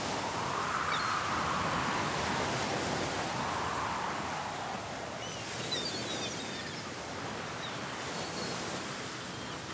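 Sea surf washing on a shore: a steady rushing hiss that swells and eases every few seconds. A few small bird chirps come in about five and a half seconds in.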